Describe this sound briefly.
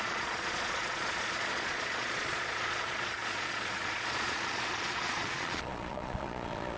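Bus engine running steadily.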